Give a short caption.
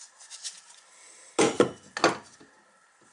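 Metal bathtub drain fittings, galvanized and brass pipe pieces, knocking as they are picked up and set down on a wooden surface.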